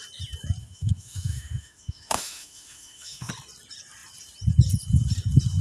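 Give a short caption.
Eggplant leaves and stems rustling and crackling close to the microphone as the plants are handled during picking, with scattered sharp clicks.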